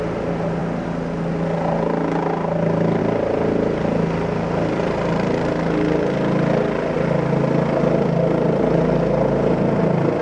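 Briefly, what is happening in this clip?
Helicopter in flight.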